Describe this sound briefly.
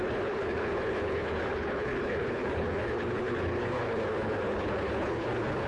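Quadcopter drone's electric motors and propellers running loudly, picked up by the camera on the drone itself. It is a steady buzzing hum with a tone whose pitch wavers slowly up and down as it flies.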